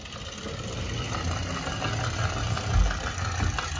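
Plastic wheels of a toy ladder fire truck rolling down a plywood ramp: a faint low rumble that grows louder, with a bump about three seconds in.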